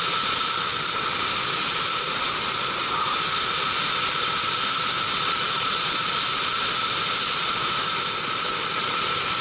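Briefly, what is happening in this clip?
Large vertical bandsaw running steadily with a constant high whine, its blade cutting through short log sections fed by hand.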